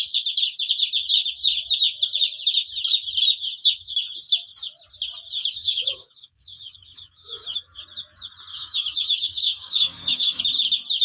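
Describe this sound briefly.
A brood of about a hundred kampung chicks (Indonesian native chickens) peeping constantly in a dense, high-pitched chorus.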